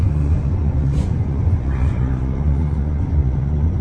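Steady low rumble of a large mall atrium's background ambience, with a few faint distant sounds over it.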